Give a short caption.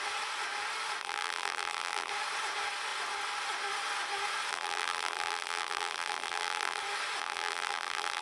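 The Kohler single-cylinder engine of a John Deere 212 lawn tractor cranking on its electric starter.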